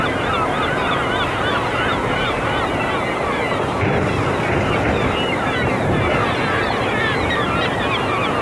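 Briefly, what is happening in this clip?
A large flock of common eiders calling together: many short rising-and-falling calls overlap in a dense, continuous chorus.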